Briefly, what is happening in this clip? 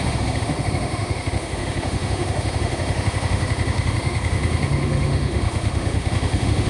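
1970 Moto Guzzi Ambassador's air-cooled V-twin engine running as the motorcycle is ridden, growing gradually louder through the stretch.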